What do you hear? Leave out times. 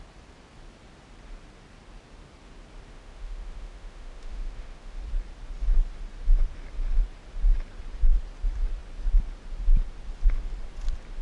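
Deep thuds of footsteps and handling on the filmer's camera.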